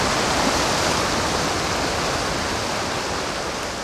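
Steady rushing noise that fades gradually over the last couple of seconds.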